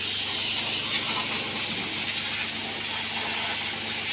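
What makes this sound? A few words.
pressure washer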